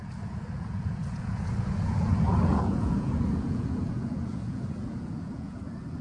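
A road vehicle passing by: low noise that builds to its loudest about two and a half seconds in and then slowly fades away.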